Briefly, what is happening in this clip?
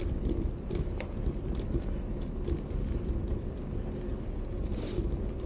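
Steady low rumble of wind buffeting the action camera's microphone on a moving bicycle, mixed with tyre noise on a paving-stone path.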